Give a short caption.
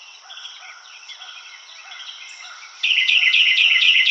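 Marsh nature ambience: a steady high insect drone.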